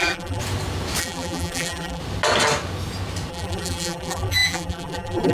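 Polish stoneware dinner plate being taken down from a shelf and handled, clinking against pottery, with one louder sharp ceramic clatter about two seconds in.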